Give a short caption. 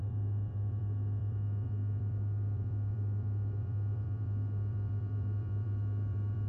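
Cabin noise of a regional jet in flight, heard at a window seat beside its rear-mounted engine: a loud, steady low drone with a cluster of steady whining engine tones above it.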